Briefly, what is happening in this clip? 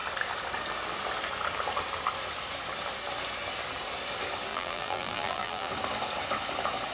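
Twisted strips of krebel dough deep-frying in hot oil in a pot.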